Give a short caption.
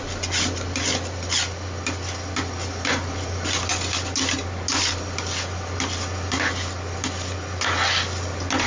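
Metal spatulas scraping, spreading and tapping on a stainless-steel cold-plate pan, working an ice cream base with crushed Oreo cookies as it freezes.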